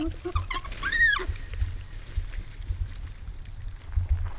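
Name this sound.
pig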